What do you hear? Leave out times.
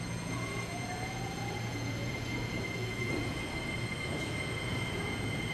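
Shizuoka Railway A3000-series electric train standing at the platform: a steady low hum with a constant high-pitched whine from its electrical equipment, echoing in the covered station.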